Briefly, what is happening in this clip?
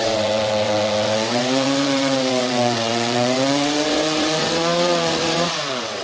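Two-stroke petrol chainsaw cutting into a solid wooden log. The engine pitch repeatedly sags and climbs again as the chain works through the wood, with a few abrupt drops along the way.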